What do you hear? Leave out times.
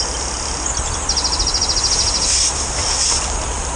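Wind rumbling on the microphone, with small birds chirping high.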